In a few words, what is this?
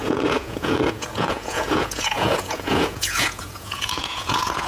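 ice chewing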